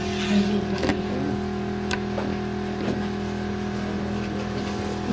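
Steady machine hum with a few light clicks and a small knock.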